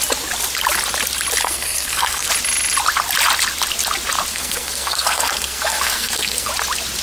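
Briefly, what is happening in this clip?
Pond water splashing and sloshing in irregular bursts as a slab of raw pork ribs is dunked and rinsed by hand.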